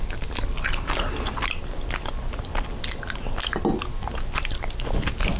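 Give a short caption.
Close-miked sounds of a person eating rotisserie chicken: biting and chewing the meat, with fingers pulling it apart, heard as many small irregular clicks and smacks.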